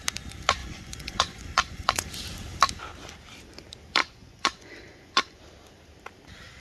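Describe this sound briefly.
Kitchen knife chopping lamb offal on a wooden log stump.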